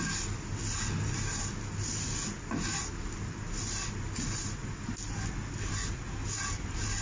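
Wooden spoon stirring fine vermicelli as it roasts in ghee in a metal karahi: a scrape with each stroke, about three every two seconds, and three sharp knocks of the spoon against the pan.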